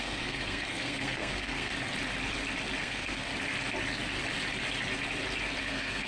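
Hot oil sizzling steadily as masala- and besan-coated sponge gourd (gilki) pieces shallow-fry in a pan.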